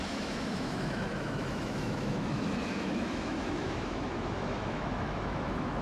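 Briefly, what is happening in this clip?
Airbus A350's Rolls-Royce Trent XWB turbofans on final approach, passing low overhead: a loud jet roar with a whine that slides down in pitch as it goes by, swelling again as it moves away.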